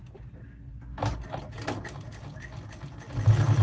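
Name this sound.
sewing machine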